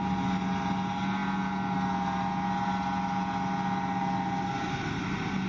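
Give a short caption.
John Deere 7750i self-propelled forage harvester running under load as it chops grass for silage and blows it into a trailer, with the tractor alongside, a steady heavy engine drone.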